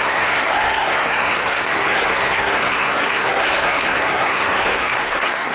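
Audience applauding steadily, a dense continuous clapping that eases slightly near the end.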